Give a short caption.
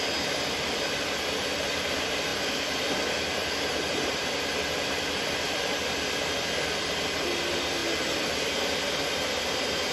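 Electric stand mixer running steadily, beating margarine, sugar and eggs for a butter cake until light and fluffy, with a few faint knocks.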